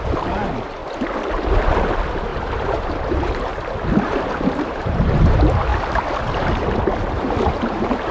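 River water rushing over a rocky riffle around a wading angler, a steady hiss of current, with a brief low rumble about five seconds in.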